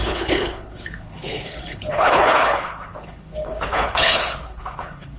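Eating soto with rice: a spoon scraping and clinking on a plate, and several slurps of broth from the spoon, the loudest about two seconds in.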